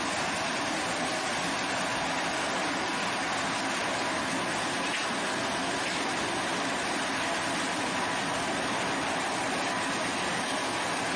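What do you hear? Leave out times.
ZZS SC1680 horizontal hammer mill running, shredding scrap steel paint buckets: a loud, steady noise of metal being crushed, without letup.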